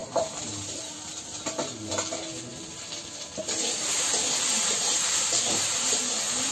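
Metal ladle clinking and scraping in a steel kadai; about three and a half seconds in, chopped ingredients go into the hot pan and a loud, steady sizzle starts, with the ladle stirring through it.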